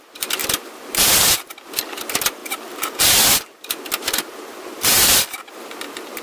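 Brother KH710 knitting machine carriage pushed back and forth along the needle bed. It makes three loud clattering passes about half a second each, roughly two seconds apart, with lighter clicks between them, and goes quiet near the end.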